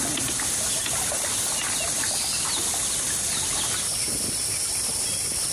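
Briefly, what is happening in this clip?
Garden ambience.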